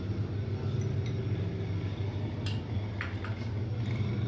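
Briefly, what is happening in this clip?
Steel spoon stirring chickpea chaat and crunchy namkeen in a glass bowl, with a few scattered clinks of the spoon against the glass. Underneath is a steady low hum.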